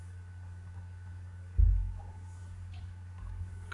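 Steady low electrical hum, with a single dull thump a little under two seconds in and a few faint clicks.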